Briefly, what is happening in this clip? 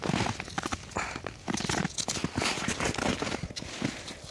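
Footsteps crunching in snow and the rustle of a gloved hand and clothing, coming in irregular bursts with short pauses between.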